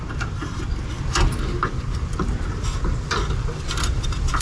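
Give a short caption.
Scattered small clicks and taps from hands fitting a small part and wire connectors onto a furnace gas valve.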